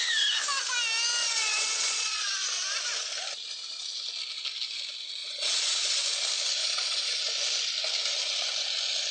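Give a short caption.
A homemade wooden belt-driven machine with a large drive wheel, running steadily with a continuous mechanical whirr.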